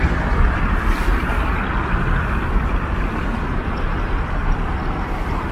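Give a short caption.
Steady outdoor city ambience: a continuous low rumble of road traffic.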